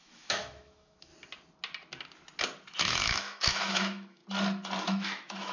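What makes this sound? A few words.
impact wrench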